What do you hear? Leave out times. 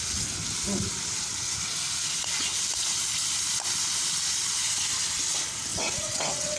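Potato slices sizzling in hot oil in a wok-style pan over a wood fire.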